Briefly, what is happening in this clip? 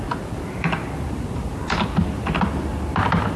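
Computer keyboard being typed on: faint, irregular key clicks, some coming in quick bunches.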